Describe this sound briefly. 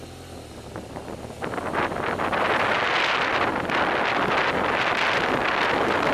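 Wind buffeting the microphone of a camera on a moving open vehicle.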